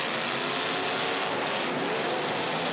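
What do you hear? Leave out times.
Several demolition-derby cars' engines revving hard at once, pitches rising and falling and overlapping, as the cars spin their wheels and ram one another.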